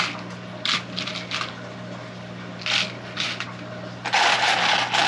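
Loose Lego Technic plastic pieces clicking and rattling in a small plastic dish as a hand sorts through them: a few light clicks at first, then a louder rattling stretch about four seconds in, and again near the end.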